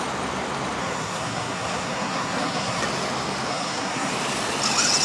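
Steady rushing outdoor background noise, with a brief high-pitched whine about four and a half seconds in and a short falling, whistle-like tone near the end.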